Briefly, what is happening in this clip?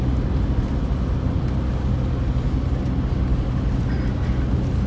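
Steady low engine and road rumble inside the cabin of a moving vehicle.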